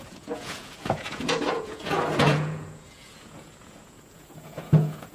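Plastic packing wrap rustling and crinkling as a thin sheet-metal smoker barrel is handled and unpacked, with a sharp knock about half a second in and another near the end.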